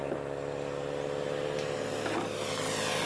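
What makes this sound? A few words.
vehicle engine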